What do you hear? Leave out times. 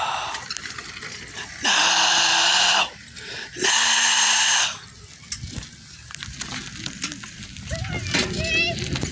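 A person yelling out loud and long.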